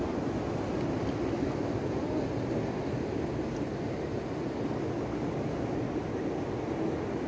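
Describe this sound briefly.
Fast-flowing mountain river rushing over rocks: a steady, even sound of moving water.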